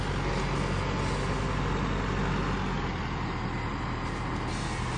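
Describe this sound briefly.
Kubota SL600H tractor's diesel engine running steadily under way.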